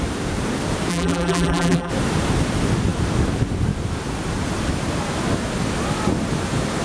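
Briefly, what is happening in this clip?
Typhoon wind gusting across the microphone over a steady rushing noise of rain and wind.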